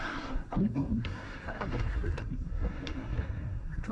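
Water sloshing against a small boat's hull, with a few scattered light knocks and clicks.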